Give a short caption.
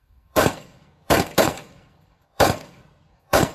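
AR-15-pattern rifle, a Smith & Wesson M&P15 Sport II, firing at the range: single shots at uneven spacing.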